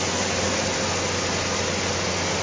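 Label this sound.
combine harvester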